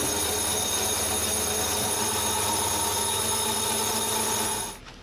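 Electric sailboat winch running steadily under load as it winds in a line, with a constant motor whine. It stops abruptly a little over four and a half seconds in.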